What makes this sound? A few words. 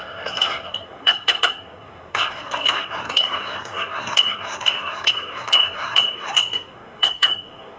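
spoon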